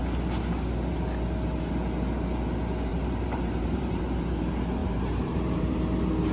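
Old Mack rear-loader garbage truck's diesel engine running steadily at idle. About five seconds in, a steady higher hum joins it and the sound grows a little louder.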